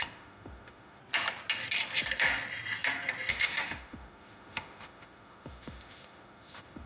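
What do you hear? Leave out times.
Hand wrench turning a steel bolt on an oil catch can mounting bracket, making quick metallic ratcheting clicks. The clicks come in three bursts.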